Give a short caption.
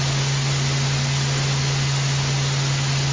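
Diamond DA40 light aircraft's engine and propeller running steadily at taxi power, an even drone heard inside the cockpit.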